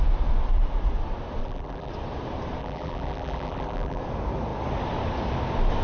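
Wind buffeting the microphone: a low, unpitched rumble that eases off in the middle and picks up again near the end.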